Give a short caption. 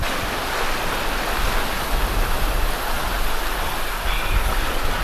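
Steady rush of wind and sea water around a sailing yacht moving under sail.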